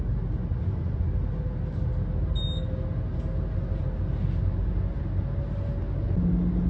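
Vehicle running noise: a steady low rumble with a faint whine, a brief high beep about two and a half seconds in, and a low hum coming in near the end.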